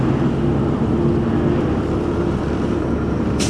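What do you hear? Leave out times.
Heavy tow truck's diesel engine running steadily under load while its boom winch lifts a suspended car.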